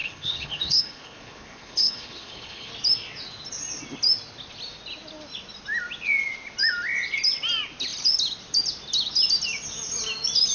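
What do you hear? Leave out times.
Several small songbirds chirping and singing in quick, overlapping phrases.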